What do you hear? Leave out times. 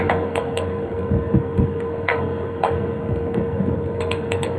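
Computer keyboard keys and mouse buttons clicking at irregular intervals, in small clusters, over a steady faint hum.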